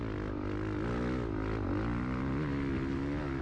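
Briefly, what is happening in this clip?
Dirt bike engine being ridden hard.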